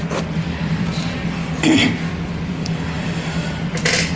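Pen scratching faintly on notebook paper in short strokes as a heading is written and underlined, over a steady low hum. One brief, louder noise about one and a half seconds in.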